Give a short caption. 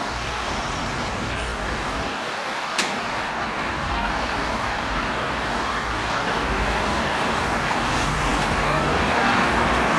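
City street traffic.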